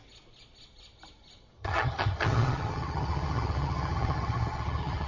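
A motorcycle engine is started a little over one and a half seconds in, cranking briefly before it catches. It then settles into a steady, even idle. A few faint clicks come before the start.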